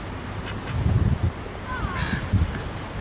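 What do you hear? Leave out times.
Birds calling outdoors.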